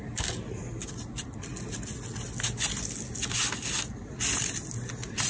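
Fingertips squishing and grinding crushed Orbeez water beads against a plate into a wet paste: irregular short crackly squelches, several a second at times.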